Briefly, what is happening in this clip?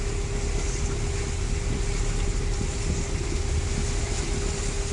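Boat engine running steadily under way, a constant low drone with one steady tone, over the continuous wash of the churning wake and wind buffeting the microphone.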